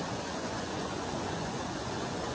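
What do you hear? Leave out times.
Fast-flowing river water rushing past, a steady, unbroken noise of the current.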